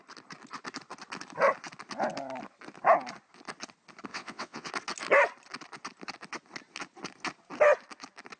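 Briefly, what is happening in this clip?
A Goldendoodle pawing and biting at a plastic frisbee: a steady patter of clicks and scrapes from teeth and claws on the plastic. Five short, loud barks or yips are spread through it.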